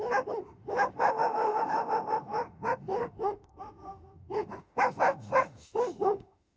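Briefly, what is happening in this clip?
Alaskan husky sled dogs barking and yipping in quick runs of short barks.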